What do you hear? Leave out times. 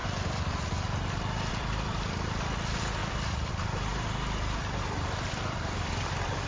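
Motorcycle engine running steadily at idle, with water splashing and wind on the microphone.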